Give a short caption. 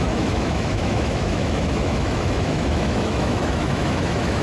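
Waterfall and fast-flowing stream rushing steadily.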